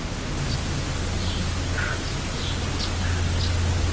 alto, castello, silent village, church - hour bell
the silence of the village, some wind and birds, then the hour bell of the church, which is always repeated in this region after 5 min.
soundmap international: social ambiences/ listen to the people in & outdoor topographic field recordings
14 July 2009, 12:23